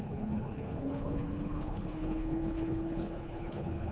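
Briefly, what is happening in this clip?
Inside a BYD K9UB battery-electric bus on the move.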